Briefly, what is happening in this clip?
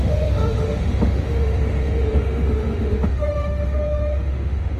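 Diesel-hauled heritage train running, with a steady low drone and irregular clicks of wheels over the track.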